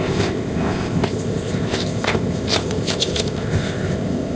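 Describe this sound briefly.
Stack of baseball trading cards being thumbed through by hand: faint sliding of card stock with scattered soft clicks as cards flick past one another, over a low steady hum.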